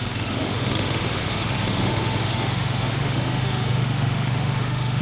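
Single-cylinder ATV engine running steadily, close by, growing a little louder over the first second while the quads wade through flood water.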